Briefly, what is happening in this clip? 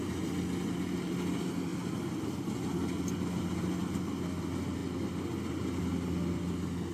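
Kubota DC-70 combine harvester's diesel engine and machinery running with a steady hum as it harvests rice.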